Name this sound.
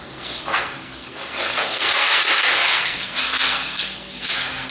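paper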